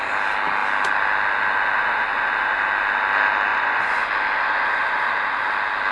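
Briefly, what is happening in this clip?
Shortwave receiver tuned to 8992 kHz putting out steady static hiss, with faint steady whistling tones running through it and no voice message.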